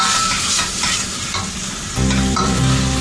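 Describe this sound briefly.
A slotted spatula stirring and scraping a thick spice masala frying in oil in a stainless steel pot, over a steady sizzle, with a couple of sharper scrapes against the pot. This is the masala being fried down after the ground spices and salt have gone in.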